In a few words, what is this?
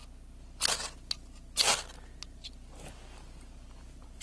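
fire starter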